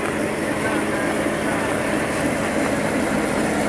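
Jeep Wrangler's engine running steadily at low revs, a low, even hum with no rise or fall.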